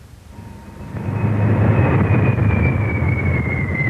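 Lockheed C-130 Hercules' four turboprop engines running, fading in over the first second and a half to a steady low rumble. A high whine over it slowly falls in pitch.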